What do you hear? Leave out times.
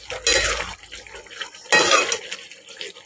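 Desi chicken curry sizzling in a metal pot while it is stirred.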